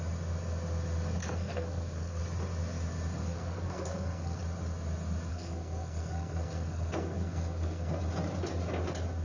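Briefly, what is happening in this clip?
CAT 320C excavator's diesel engine running steadily as the machine digs and spreads soil.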